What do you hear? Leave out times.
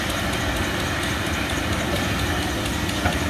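Snaefell Mountain Railway electric tramcar rolling slowly past on its rails, a low rumble of wheels and running gear under a steady hum from its electric traction equipment.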